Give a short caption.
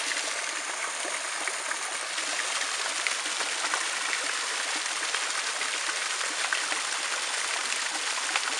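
Small waterfall of spring water pouring off a moss-covered travertine mound and splashing into a shallow pool below, a steady rush of falling water.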